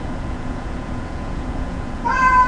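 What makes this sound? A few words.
cat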